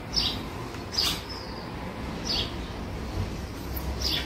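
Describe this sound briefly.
A small bird chirping.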